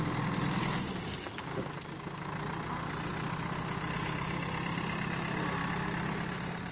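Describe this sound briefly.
Diesel engine of a JCB backhoe loader running steadily as the machine works its front loader bucket, with a low, even engine note.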